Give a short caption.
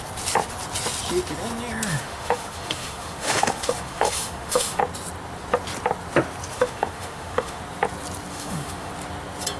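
Steel trowel working wet mortar into the joints between flagstones: scattered sharp clicks and taps of the blade on stone.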